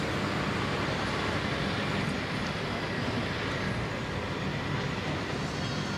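Steady construction-site noise: the low hum of heavy machinery running under a constant wash of wider noise.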